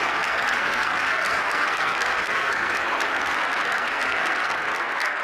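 Audience applauding, a dense steady clapping that tapers off near the end.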